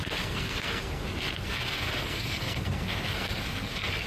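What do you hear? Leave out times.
Bean vines and leaves rustling and crackling in irregular bursts as mature bean pods are pulled and snapped off by hand.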